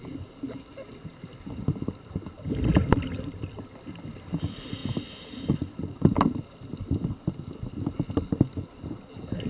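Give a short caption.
Scuba regulator breathing heard underwater: a short high hiss on each inhale.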